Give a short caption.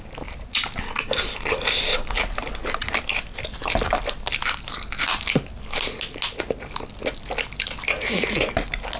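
Close-miked chewing of a mouthful of soy-marinated raw tiger prawn: irregular smacks, clicks and crunches of a closed mouth.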